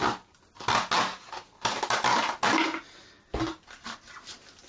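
A rotary engraver kit's parts being handled: a string of short knocks and clatters, with some rustling in the middle. There is no steady motor sound, so the engraver is not running.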